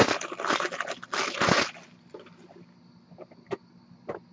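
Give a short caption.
Trading cards and their plastic packaging being handled.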